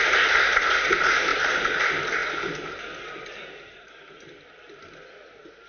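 Audience applauding in a large tent, the clapping fading out about two and a half to three and a half seconds in.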